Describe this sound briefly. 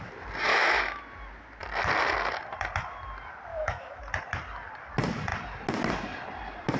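Aerial fireworks shells bursting.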